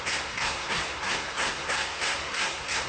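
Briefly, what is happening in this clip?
Victorian Railways NA class narrow-gauge steam locomotive 12A working hard with a loaded mixed goods train.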